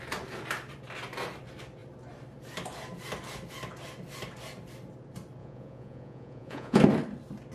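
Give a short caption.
Long inflated latex modelling balloon squeaking and rubbing as it is handled and bent into shape, in uneven spells of squeaky rubbing.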